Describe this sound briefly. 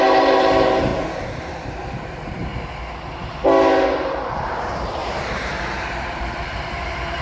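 CSX GE diesel locomotives (an ET44AH and an ES44AH) on an intermodal train: the lead unit's multi-chime air horn sounds a long blast, a short one and another long one for the grade crossing.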